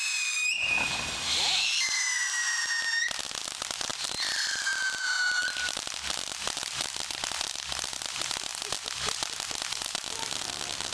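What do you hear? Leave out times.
Ground fountain firework spraying sparks with a steady hiss.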